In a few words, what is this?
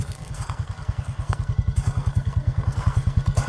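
ATV engine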